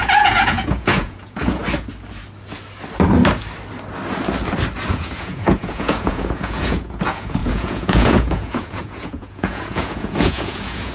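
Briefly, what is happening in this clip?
Cardboard box flaps and scrunched newspaper rustling and knocking as a box is closed.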